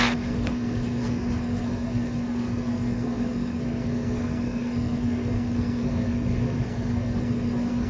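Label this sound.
hum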